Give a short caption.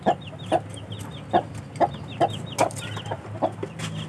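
Young chicks peeping: many short high cheeps, with scattered sharp taps and a low steady hum underneath.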